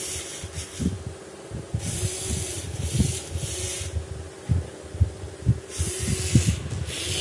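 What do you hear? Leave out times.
Servo motors in a 3D-printed robotic hand buzzing in short bursts, often two in quick succession, as the fingers are driven closed and open again. A few low knocks fall between the bursts.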